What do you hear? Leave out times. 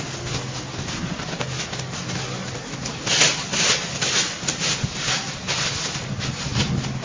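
Irregular rustling and scraping strokes, as of brush and dry leaves being worked, in bursts through most of the stretch, over a low steady hum.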